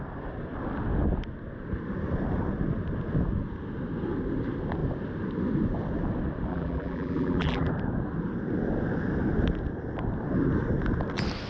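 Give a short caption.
Loud, steady roar of big whitewater rapids in high flow, heard from a kayak running them, with water and air rushing over the helmet camera's microphone.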